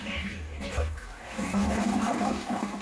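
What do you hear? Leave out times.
Toilet flushing.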